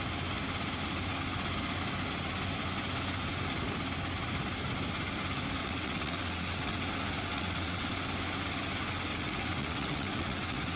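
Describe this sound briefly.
Keestrack R6 mobile impact crusher running under load, crushing volcanic rock, with crushed rock pouring off its stockpile conveyor: a steady, dense machinery noise with a strong low drone.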